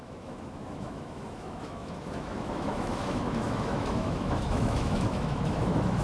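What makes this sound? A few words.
tram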